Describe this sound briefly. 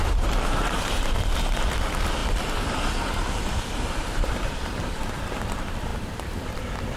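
Outdoor street noise.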